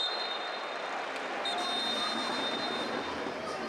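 Stadium crowd noise with a whistle blown twice: a short blast at the start and a longer, steady blast about two seconds in.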